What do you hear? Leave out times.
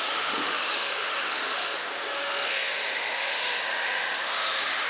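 Steady machinery drone with a few held tones, running on without a break, with scattered light knocks through it.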